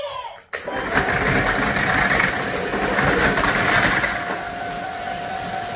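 Tomy Plarail toy trains running on plastic track, one of them an E6 Komachi fitted with an Atomic-Tuned 2 motor. Their small electric motors and gears make a steady whirr, with a thin steady whine under it. The sound jumps louder about half a second in.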